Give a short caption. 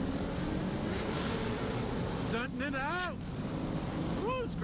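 Motorcycle engines running at cruising speed within a large group ride, with wind rush on the helmet microphone. A few short rising-and-falling sounds stand out.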